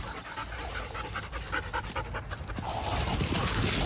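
German Shepherd dog panting quickly and rhythmically, close by. A louder rush of noise comes in during the last second or so.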